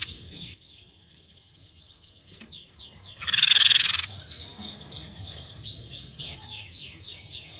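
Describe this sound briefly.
Crescent-chested babbler (tepus pipi perak) calling.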